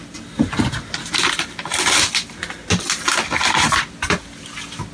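Plastic card sleeves and packaging crinkling and rustling as cards are handled, in a run of short bursts, loudest about two seconds in and dying away near the end.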